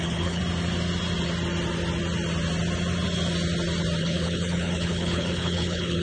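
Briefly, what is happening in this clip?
Bulldozer's diesel engine running at a steady pitch, a continuous drone that holds even throughout.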